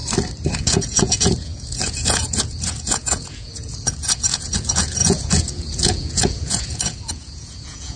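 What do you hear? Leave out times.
Leafy greens rustling and tearing as they are crushed by hand.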